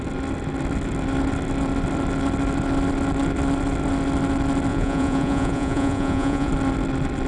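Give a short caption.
Suzuki RV125 VanVan's single-cylinder four-stroke engine running as the bike rides along.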